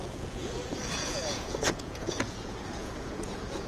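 Ice skate blades scraping on rink ice: a short scraping hiss about a second in, then two sharp clicks, over faint voices of skaters.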